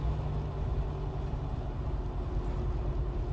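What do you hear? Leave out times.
A car driving at highway speed, heard from inside the cabin.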